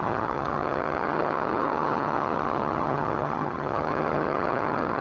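Small sea waves washing and foaming against shoreline rocks, with wind on the microphone; the wash swells a second or so in.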